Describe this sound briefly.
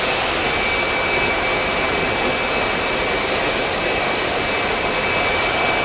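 Jet aircraft running on an airport apron: a steady rushing noise with a few steady high-pitched whining tones, unchanging throughout.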